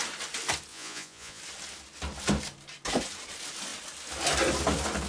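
Handling noise from unpacking a desktop PC: foam packing rubbing, a plastic bag crinkling, and a few dull knocks as the case is moved and set down, loudest near the end.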